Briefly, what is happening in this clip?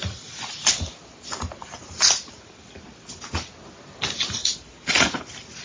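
Baseball trading cards being handled and slid against one another as a pack is flipped through: a string of soft, irregular flicks and rustles.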